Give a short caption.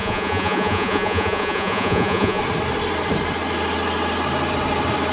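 Kubota combine harvester running steadily, its engine rumbling under a fixed mechanical whine while the unloading auger empties rice grain into a truck.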